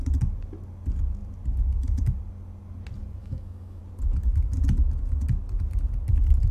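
Typing on a computer keyboard: runs of quick keystrokes, with a short pause about halfway through.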